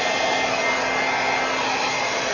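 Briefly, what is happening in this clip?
Hair dryer running steadily on a high setting, a rushing of air with a faint steady hum and high whine, the loudness swelling and easing slightly as it is swept. Its air stream is pushing wet acrylic paint out across a canvas in a Dutch pour.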